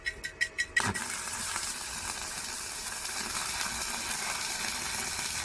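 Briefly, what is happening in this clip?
Stick-welding arc from a Parkside PISG 120 D5 inverter welder running a 2 mm electrode at about 70 amps.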